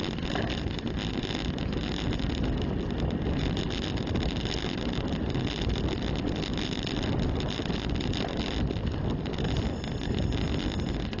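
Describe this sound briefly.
Steady low rumble of wind buffeting an action camera's microphone as a mountain bike rolls along a dry dirt trail, with tyre noise and frequent knocks and rattles from bumps.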